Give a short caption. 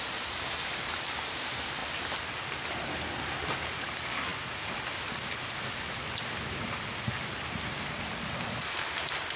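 Steady patter of rain.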